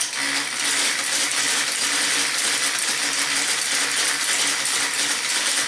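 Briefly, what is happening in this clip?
1977 IBM Selectric II electric typewriter.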